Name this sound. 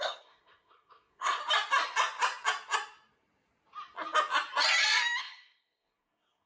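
parrot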